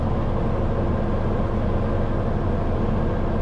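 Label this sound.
truck engine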